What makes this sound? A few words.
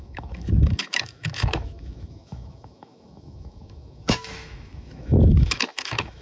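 rifle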